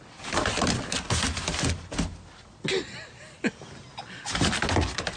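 A dog's paws thumping and scrabbling on wooden deck boards as it bounces and lunges in excited play, in two runs of quick knocks: one from about half a second in and another near the end.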